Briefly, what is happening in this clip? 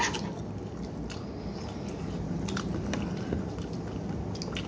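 A metal spoon clinks and scrapes against a plate now and then, with close-up chewing, over a steady low hum.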